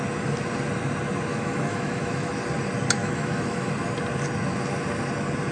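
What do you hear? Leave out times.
An electric blower on the repair bench running steadily: an even hiss of moving air with a constant hum.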